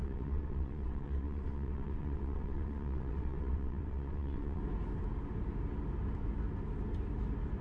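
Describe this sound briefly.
Boeing 737 MAX 8 taxiing slowly, heard from inside the cabin: a steady low rumble with the hum of its CFM LEAP-1B engines at idle.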